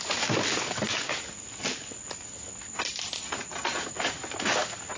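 Egrek pole sickle working at the base of oil palm fronds: irregular rustling, cracking and scraping of dry fronds against the steel blade and pole, with a few heavier knocks.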